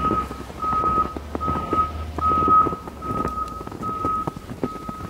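A vehicle's reversing alarm beeping at a steady, even pace, a little faster than one beep a second, over the soft crunch of footsteps in fresh snow.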